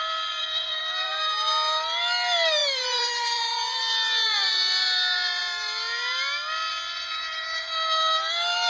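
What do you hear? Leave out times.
Several F3D pylon-racing model airplanes running their small two-stroke glow engines flat out with a high, overlapping whine.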